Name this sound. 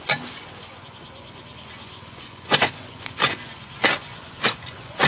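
hoe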